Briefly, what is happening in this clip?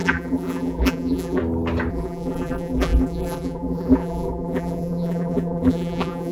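A steady hum of several layered pitches throughout, with scattered clicks and knocks as a hydraulic floor jack under a car is handled and pumped.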